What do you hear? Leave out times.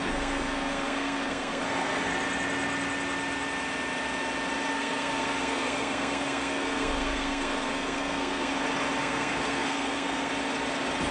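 Citizen A32VII Swiss-type CNC lathe milling a bar part with a rotating end mill. The machine runs steadily, a constant hum and whine over a dense hiss, while the main and sub spindles turn in step (C2 following C1) to support the part during milling.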